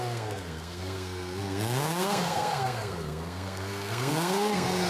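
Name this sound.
motorcycle engine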